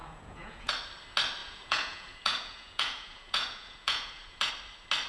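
A metallic warning bell striking evenly about twice a second, eleven ringing strokes.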